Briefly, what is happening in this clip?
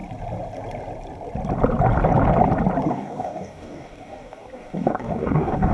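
Scuba diver breathing through a regulator underwater.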